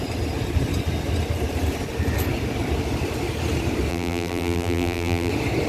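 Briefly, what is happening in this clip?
Train coaches rolling along the rails, a steady rumble of wheels on track with a low hum under it.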